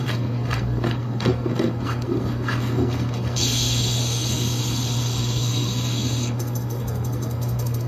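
Pork cracklings frying in hot fat: a run of crackling pops, then a louder sizzling hiss that starts suddenly about three and a half seconds in and dies away about three seconds later, giving way to finer crackling.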